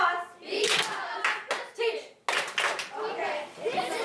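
Several sharp hand claps in the middle, among children's voices.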